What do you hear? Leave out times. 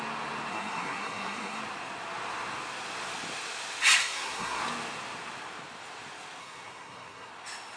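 Ten-wheel dump truck's diesel engine running while its hydraulic hoist raises the tipper bed to dump a load of soil.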